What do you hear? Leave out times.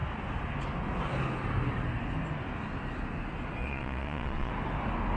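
City street traffic: a steady hum of cars.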